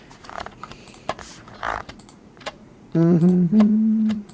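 Scattered computer mouse and keyboard clicks. About three seconds in, a short hummed voice sound, first gliding and then holding one steady note for about a second, is the loudest thing.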